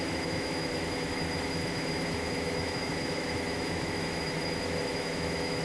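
Cessna 172's piston engine and propeller droning steadily in flight, heard inside the cockpit, with a faint steady high whine over it.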